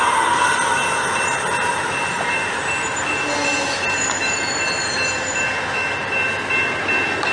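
Amtrak Superliner double-deck passenger cars rolling slowly past: a steady hiss of wheels on rail with a thin, high-pitched squeal, easing off a little over the first couple of seconds.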